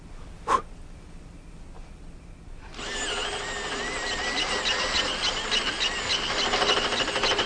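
Electric pencil sharpener whirring as it grinds a pencil already worn down to a stub, starting about three seconds in, with a wavering high whine over the motor. A short click comes just under a second in.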